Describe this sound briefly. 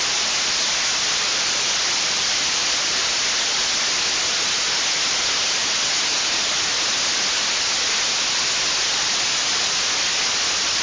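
Loud, steady static hiss from the webcam's audio, unchanging throughout, with no voice or singing showing through it.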